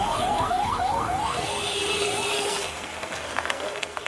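Ambulance siren giving quick rising yelps, about three or four a second, over the hiss of congested street traffic; the yelps fade after about two seconds. A steady tone is held for about a second in the middle.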